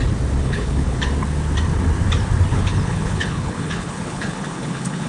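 Fishing reel ticking at an even pace, about two clicks a second, as the line is reeled in, with a low rumble of wind on the microphone.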